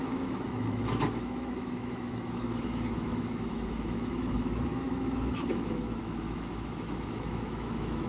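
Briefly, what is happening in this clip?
Caterpillar E120B hydraulic excavator's diesel engine running steadily as it digs, its note rising and falling a little, with a few sharp knocks scattered through.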